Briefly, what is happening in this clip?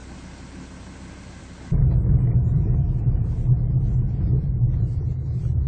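A steady hiss.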